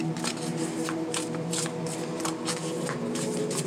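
A deck of round tarot cards shuffled by hand: a quick, uneven run of light card flicks and slides, with one sharper snap about three seconds in.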